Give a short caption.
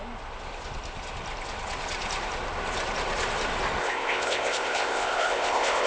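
A steam-hauled passenger train passing along the line.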